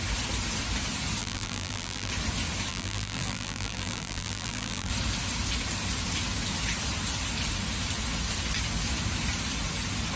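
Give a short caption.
Steady rain falling, an even hiss with scattered taps of single drops.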